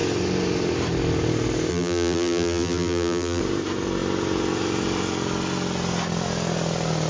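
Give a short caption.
Pulling truck's diesel engine, a yellow Scania, running hard at high revs under full load while it drags the brake sled.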